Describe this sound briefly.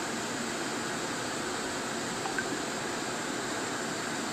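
Muddy floodwater from a rain-swollen river rushing across a road and pouring over its edge in a steady, unbroken rush.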